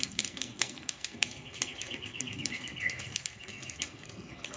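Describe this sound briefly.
Wood campfire crackling and popping, with steady low burning noise under dense sharp snaps.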